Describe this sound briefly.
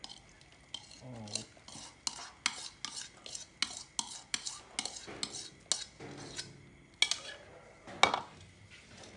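A metal spoon clinking and scraping against a ceramic bowl as the dressing is spooned out.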